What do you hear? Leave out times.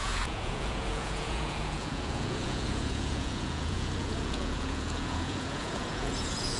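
Steady road traffic noise on a wet city street, with a deep, uneven rumble underneath.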